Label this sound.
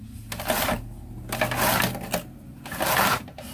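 hairbrush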